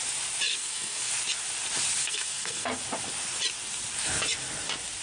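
Lemongrass, shallot and galangal sizzling in a hot steel wok as a metal ladle stirs them, with irregular scrapes of the ladle against the pan.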